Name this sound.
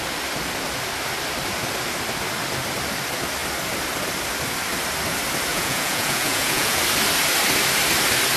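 falling water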